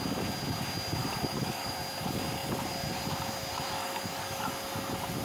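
Vacuum cleaner running with a steady high whine over the rush of air, its hose nozzle sucking dust out of a metal light fixture, with uneven rumbling as the nozzle is moved around inside.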